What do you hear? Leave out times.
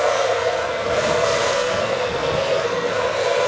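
2010 Formula 1 cars' 2.4-litre V8 engines heard trackside, a continuous high-pitched engine whine that rises and falls as the cars accelerate and lift off.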